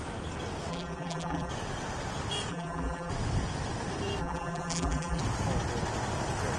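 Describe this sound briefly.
Steady, distant jet engine noise from a Boeing 777-300ER's GE90 engines as the airliner taxis and lines up on the runway.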